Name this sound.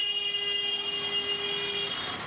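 car horn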